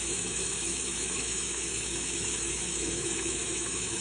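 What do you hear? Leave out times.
Bathroom tap running steadily into the sink.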